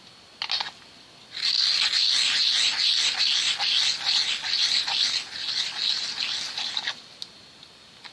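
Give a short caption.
Graphite lead of a Staedtler Mars 780 lead holder being turned in a Staedtler 502 rotary lead pointer, a dry scratchy grinding as the cutter shaves the lead to a point.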